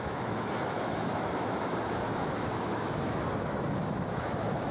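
Steady rush of surf washing onto the beach, with wind buffeting the microphone.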